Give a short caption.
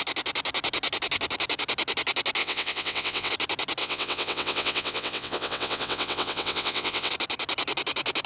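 SB7 spirit box sweeping through radio stations: a loud hiss of static chopped into rapid, even pulses.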